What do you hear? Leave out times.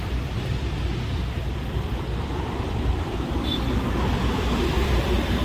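Road traffic noise with the low rumble of a passing motorcycle engine.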